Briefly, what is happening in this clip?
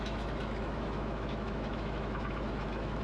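Tractor engine running steadily under load as it pulls a Samco corn planter laying plastic mulch, with scattered light clicks and knocks from the planter.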